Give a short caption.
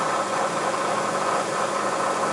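Metal lathe cutting a 1/4-28 thread on a thin rod, taken slowly, with a milling machine running at the same time: a steady machine hum with a constant tone.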